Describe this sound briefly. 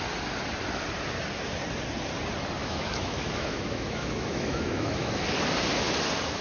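Small waves breaking and washing up on a sandy beach, with wind buffeting the microphone.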